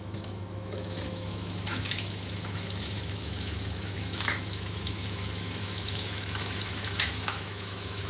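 Hot water running from the bath tap into a bathtub: a steady rush of water with a low hum under it, starting suddenly, with a few light knocks over it.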